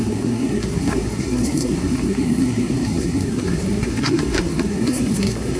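An engine running steadily underneath light metallic clinks and rattles of tools being handled in an aluminum truck toolbox, with a sharper clank just before the end.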